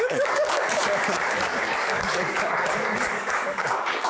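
Applause: many hands clapping steadily, with some voices over it, stopping near the end.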